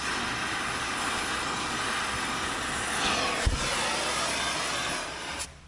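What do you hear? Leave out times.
Oxy-acetylene torch burning with a steady hiss while it heats a seized gear-shift shaft.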